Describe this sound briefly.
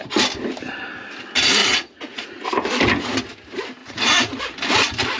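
Drain snake cable scraping and rasping through a kitchen sink drain line clogged with grease.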